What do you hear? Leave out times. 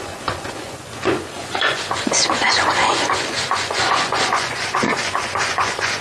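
A wooden rolling pin rolling out a ball of paratha dough on a flour-dusted silicone mat. A few soft knocks come as the dough is pressed and dusted.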